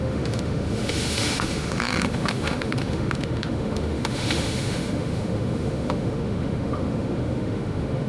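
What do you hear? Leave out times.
Steady low rumble of wind buffeting the microphone.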